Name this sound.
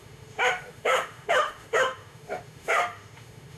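dog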